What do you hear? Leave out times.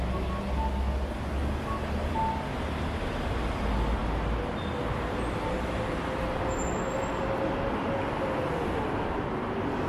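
Road traffic running close by: a steady rumble of passing vehicles.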